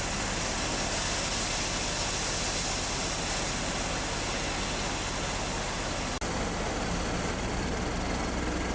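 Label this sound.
vehicle engine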